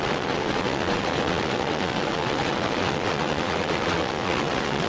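Steady rush of a fast-flowing mountain river running over rocks and rapids.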